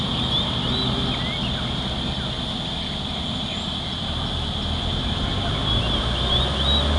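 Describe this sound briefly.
Birds chirping over a steady high-pitched insect drone.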